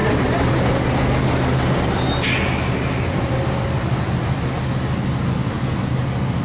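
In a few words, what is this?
truck engine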